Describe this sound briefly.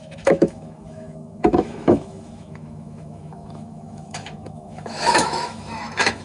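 Sliding cargo drawer in the back of an SUV being worked.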